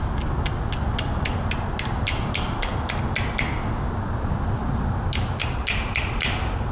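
Small metal parts of a car window winder handle's lock barrel clicking as a pivot is worked into its seat with a screwdriver: a run of about a dozen quick, sharp clicks, a pause about three and a half seconds in, then a few more clicks.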